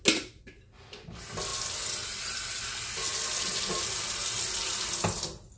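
Kitchen sink faucet running, water pouring steadily into the sink for about four seconds before being shut off. A sharp knock comes just before the water starts.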